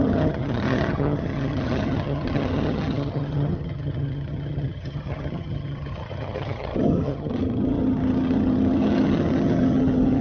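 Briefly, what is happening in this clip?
Beta RR 300 single-cylinder two-stroke enduro engine running and being revved, its pitch rising and falling several times.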